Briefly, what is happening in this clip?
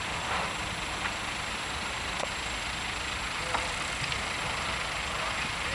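Steady rushing noise of a large chemical train fire burning at a distance.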